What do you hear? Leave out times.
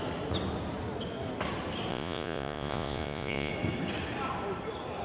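Doubles badminton rally in a large echoing hall.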